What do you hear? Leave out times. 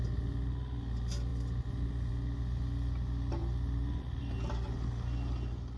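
Takeuchi TB230 mini excavator's Yanmar 1.6 L three-cylinder diesel running steadily while the arm and bucket are worked, with a steady high whine over the engine and a few light knocks.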